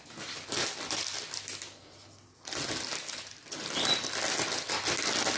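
Cross-stitch kit packaging crinkling and rustling as it is handled, with a brief pause a little after one and a half seconds in and steadier crinkling after.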